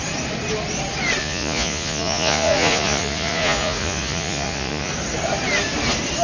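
Several wing slot cars racing around the track, their small electric motors whining. The pitch rises and falls as the cars speed up and brake through the turns, with the steady hiss of the cars running along the slotted track and occasional clicks.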